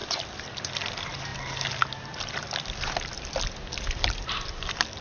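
Hands tossing and mixing marinated chicken pieces in flour and cornstarch in a bowl: irregular wet squelches and short clicks.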